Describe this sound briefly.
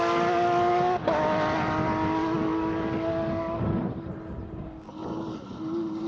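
Porsche 911 rally cars' flat-six engines at full throttle, revving up through the gears with the pitch climbing and dropping at each gearchange, as several cars pass in turn.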